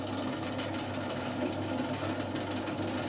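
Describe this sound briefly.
Electric drain-cleaning machine running steadily, its motor turning a coiled spring cable down a clogged floor drain.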